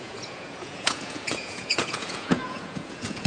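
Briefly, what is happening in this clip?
Badminton rally: sharp racket strikes on the shuttlecock at irregular intervals, mixed with the short squeaks of players' shoes on the court floor.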